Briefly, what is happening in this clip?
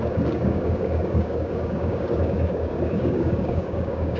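Boat motor running steadily at low speed, a constant low hum.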